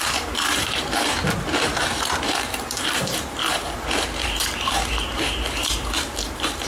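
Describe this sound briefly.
Loud, close-up crunching and chewing of crisp, seasoned fried instant-noodle pieces: runs of sharp crunches with short pauses between bites.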